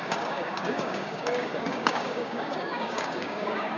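Badminton rally: several sharp racket strikes on the shuttlecock, the loudest about two seconds in, over steady hall chatter.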